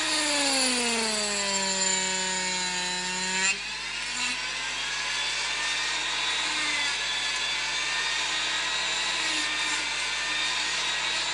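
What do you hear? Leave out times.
Hand-held rotary power carving tool cutting into a wooden carving, its motor pitch sagging as the cutter bites and rising again as pressure eases, over and over. The bulk is being taken off the dog's head.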